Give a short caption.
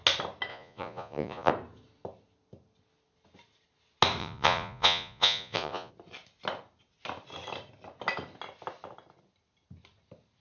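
Knife being batoned through firewood to split kindling.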